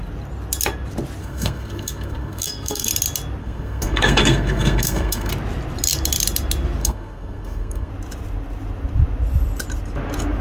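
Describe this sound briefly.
Hand tools on small metal parts: crimping pliers and pliers clicking and scraping as a wire's ring terminal is crimped and fastened to the bell's terminal posts.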